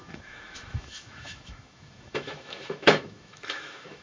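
A sharp clack as a just-removed motorcycle top yoke and mallet are set down on a workbench, followed by scattered lighter knocks and clatters of tools being handled.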